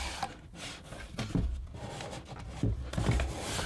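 Cardboard box being opened by hand: a scraping rustle at the start, then several sharp knocks and taps of the cardboard.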